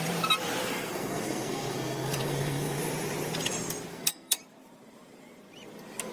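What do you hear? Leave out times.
Passing road traffic.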